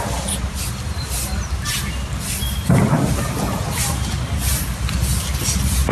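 A Lhasa Apso and a pug play-wrestling on dirt ground: faint scuffling over a steady low rumble, with two brief thumps, the louder one about two and a half seconds in and another near the end.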